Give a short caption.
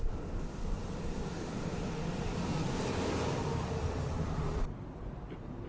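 A vehicle driving past on the road.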